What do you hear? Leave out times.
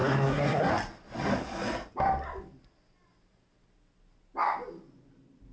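Dog barking.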